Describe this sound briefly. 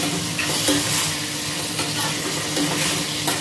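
Food frying and sizzling in a steel kadai on a gas stove while a metal ladle stirs it, with scrapes and clicks of the ladle against the pan.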